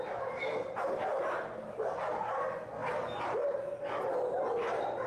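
Other shelter dogs barking and yipping without a break, several voices overlapping.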